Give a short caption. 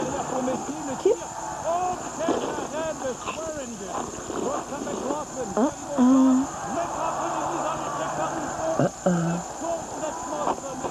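Many short wordless vocal sounds, hums and murmurs sliding up and down in pitch and overlapping one another.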